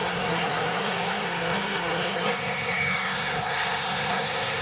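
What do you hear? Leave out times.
Electric bench-mounted woodworking machine running steadily, its motor humming, as a wooden plank is fed through the cutter.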